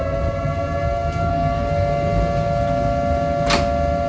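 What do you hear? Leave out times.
Outdoor warning siren, like a tornado siren, wailing on a steady two-note pitch.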